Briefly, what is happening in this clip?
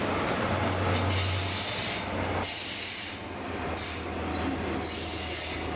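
First Great Western HST passing at low speed.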